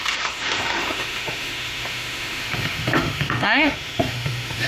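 Frozen Brussels sprouts sizzling in a little olive oil in a nonstick frying pan, with clicks and scrapes as they are stirred and moved about. A brief pitched sound, the loudest moment, comes about three and a half seconds in.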